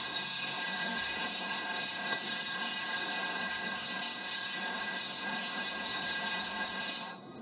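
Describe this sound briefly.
AC TIG welding arc on cast aluminium, set to 175 Hz, buzzing steadily with a high-pitched, many-toned hum.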